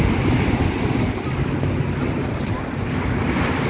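Small waves breaking on a pebbly beach, a steady wash of surf, with wind rumbling on the microphone.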